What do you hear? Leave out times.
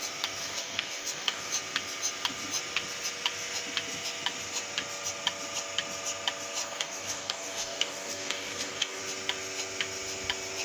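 Single-bucket milking machine running on a fixed vacuum pipeline.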